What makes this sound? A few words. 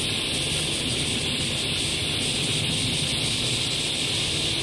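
insects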